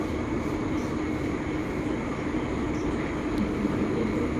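Steady mechanical whir with a faint low hum and no change in level, with soft faint ticks about once a second.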